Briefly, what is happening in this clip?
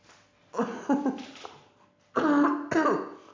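A teenage boy coughing hard in three bouts, with his mouth stuffed with salted sunflower seeds, after a single sharp click.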